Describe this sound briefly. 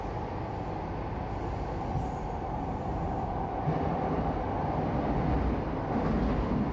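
A C751B metro train with PMSM traction motors pulling out of a station and running into the tunnel, heard from inside the car.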